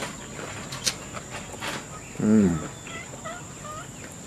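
Sharp clicks and smacks from eating rice and fried fish by hand, a short low call falling in pitch about halfway through, then a few faint high bird chirps.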